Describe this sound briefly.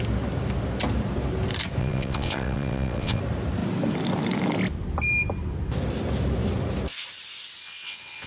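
Handling noise from working on a resin 3D print: clicks and clatter of the print, build plate and metal tray over a steady low rumble.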